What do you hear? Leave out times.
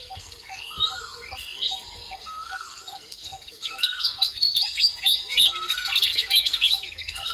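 Birds singing in a woodland chorus.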